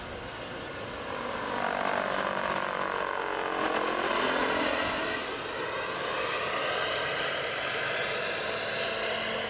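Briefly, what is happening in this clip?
Giant RC scale model Alouette III helicopter flying with its turbine running, a high steady whine over the rotor and engine noise.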